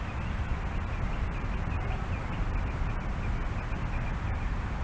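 Outdoor ambience: a small bird chirps over and over, faint and quick, above a steady low rumble.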